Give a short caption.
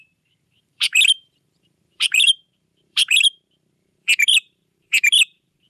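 Sooty-headed bulbul (kutilang) calling over and over.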